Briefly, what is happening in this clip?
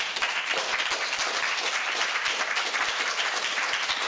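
Audience applauding.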